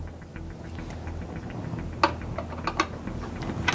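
Nut driver working a burner's spline nut: a few short, sharp metallic clicks and taps, the clearest about two seconds in and near the end, over a low steady hum.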